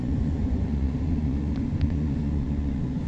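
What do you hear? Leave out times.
Car driving along a road: a steady low rumble of road and engine noise, heard from inside the cabin.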